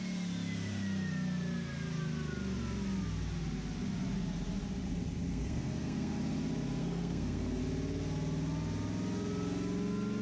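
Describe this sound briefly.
Twin-turbo 376 cu in LS V8 running on a chassis dyno.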